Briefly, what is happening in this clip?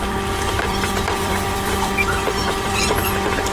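Hands squishing and mashing a moist rice-and-potato dough in a plastic bowl.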